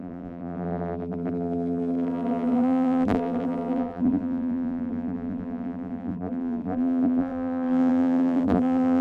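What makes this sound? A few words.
motorcycle engine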